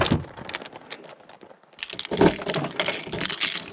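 Keys jangling with a run of small clicks and rattles as a Toyota Prado's door handle and lock are worked by hand. The clicks come in a short burst at the start and grow thicker from about two seconds in.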